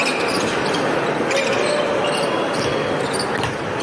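Live basketball play on a hardwood court: a ball bouncing, with a few sharp knocks, over a steady arena crowd hum.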